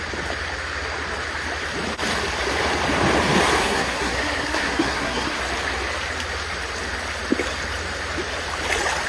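River water sloshing and splashing around two Asian elephants as they move and bathe in it, swelling about two and a half to three and a half seconds in, with one short knock near the end.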